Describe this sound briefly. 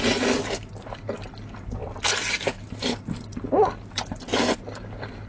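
A person slurping hot dry noodles close to the microphone.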